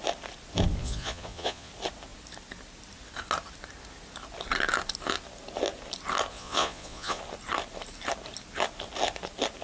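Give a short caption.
Dry white clay being bitten and chewed: a continual, irregular run of sharp crunches and crumbling as the hard lumps break between the teeth.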